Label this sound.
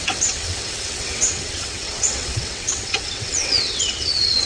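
insect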